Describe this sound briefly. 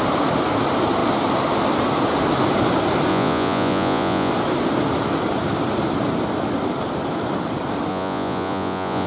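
Ocean surf breaking and washing on the shore, a steady dense rush of waves.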